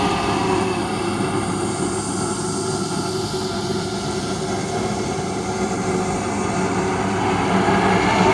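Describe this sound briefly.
Neato robot vacuum running in spot-cleaning mode on carpet.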